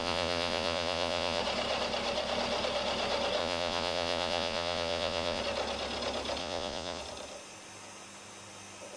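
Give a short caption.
End mill on a vertical milling machine cutting the face of a cast engine plate flat. The cutting noise comes in four long stretches, broken by short quieter pauses where the cut eases off between passes.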